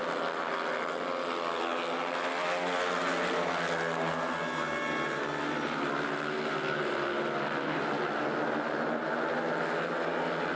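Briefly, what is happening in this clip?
Several 500 cc single-cylinder speedway motorcycles racing round the track together, their engines running hard and steadily.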